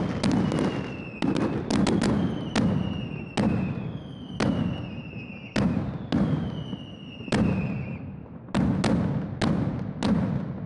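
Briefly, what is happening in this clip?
Aerial fireworks bursting overhead: rapid clusters of sharp bangs over a low rumble.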